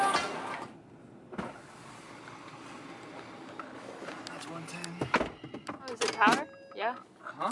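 Steady road noise inside a car cabin, then a sharp click about four and a half seconds in, followed by a run of short squeaky chirps rising and falling in pitch.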